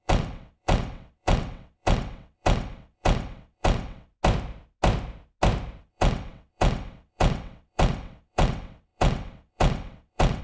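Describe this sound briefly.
Car door slamming shut.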